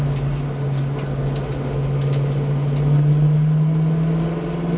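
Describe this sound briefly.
V8 Supercar race car's V8 engine, heard from inside the cabin, pulling hard in long stretches with the note rising and falling through the corners.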